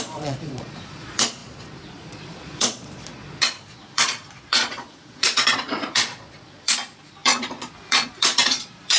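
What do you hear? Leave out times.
Hammer blows on a steel tuna-knife blank lying on a steel post anvil: sharp ringing strikes at an uneven pace, sledge and hand hammer.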